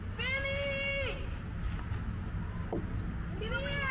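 A person's voice making two drawn-out high-pitched calls: one held at a steady pitch for about a second early on, and a shorter rising-and-falling one near the end. A single sharp click falls between them, over a steady low rumble.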